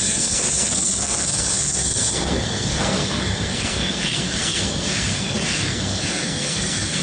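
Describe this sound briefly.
Aerosol spray-paint can hissing steadily as paint is laid on a wall.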